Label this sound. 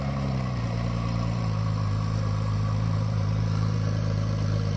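car engine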